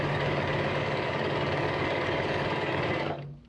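Serger (overlock machine) running at a steady speed as it stitches a stretched neckband onto knit fabric, then stopping about three seconds in, followed by a small click.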